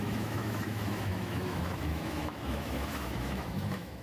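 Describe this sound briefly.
A minivan's engine working hard up a steep dirt climb, its pitch wavering as it labours.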